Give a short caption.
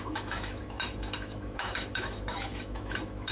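Irregular light clinks and taps on a stainless steel mixing bowl as sugar is tipped from a plastic bag onto sliced mango, with a plastic spoon in the bowl.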